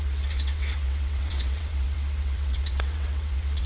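Computer mouse clicking as keys are entered on an on-screen calculator: four faint double clicks (press and release) about a second apart, over a steady low electrical hum.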